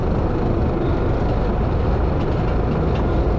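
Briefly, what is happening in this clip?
Skid steer engine running steadily under load while its hydraulic power rake attachment churns through dry soil and small sticks.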